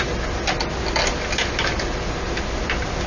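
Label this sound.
hand tools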